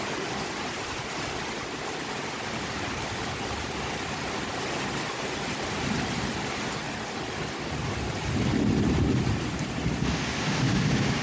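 Steady hiss of heavy rain and strong wind, with a deeper low rumble that swells twice near the end.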